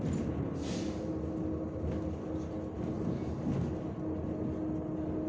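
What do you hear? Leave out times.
MAZ-105 articulated city bus under way, heard from aboard: steady engine and drivetrain hum with a constant whine, and occasional knocks and rattles from the body.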